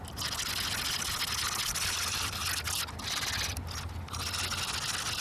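Folded 100-grit sandpaper rubbed by hand back and forth over a small carved wooden lure body, making a scratchy rasp of quick strokes that stops briefly a few times.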